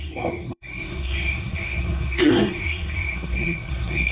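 Insects chirping in a steady pulsing pattern, about three or four chirps a second. The sound cuts out for a moment just under a second in, and a short, sharp louder sound stands out about halfway through.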